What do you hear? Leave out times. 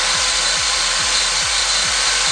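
Maktec circular saw mounted under a homemade table saw top, running steadily with a constant whine while cutting small pieces of wood.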